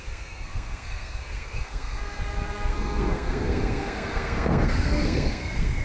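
Electric brushless motor and propeller of a foam RC Cub model plane whining in flight, growing louder and passing close overhead about four and a half seconds in, its pitch dropping as it goes by.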